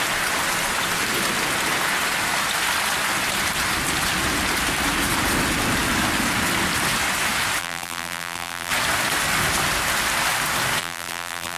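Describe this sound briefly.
Steady rain falling on broad tree leaves, an even hiss of many drops.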